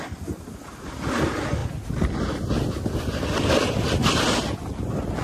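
Skis sliding and scraping over packed snow at speed, with wind buffeting the microphone as a steady low rumble. The scraping hiss swells a little after half a second in and again around three and a half seconds in.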